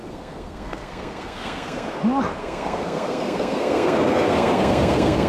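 Sea waves on a beach: one wave swells up, peaks about two-thirds of the way through, then washes back and fades. A brief rising tone sounds about one and a half seconds in.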